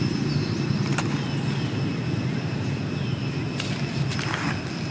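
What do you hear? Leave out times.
A steady low hum of a running engine, with a few faint clicks.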